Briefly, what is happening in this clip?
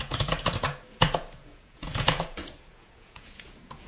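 Typing on a computer keyboard: several bursts of quick keystrokes as a command is entered.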